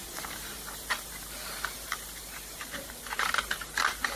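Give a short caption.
Thin plastic strips cut from a tennis ball can clicking and crackling as they are bent and woven over and under one another. The clicks come in irregular clusters with quieter gaps between.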